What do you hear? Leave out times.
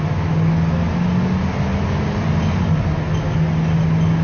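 Bus engine and road noise heard from inside the cabin while driving.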